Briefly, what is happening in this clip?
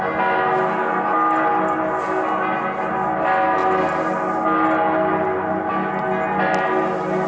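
Salzburg Cathedral's bells ringing in full peal.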